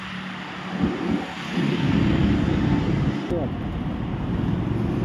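Road traffic noise on a city street, with indistinct voices mixed in; the sound changes abruptly about three and a half seconds in.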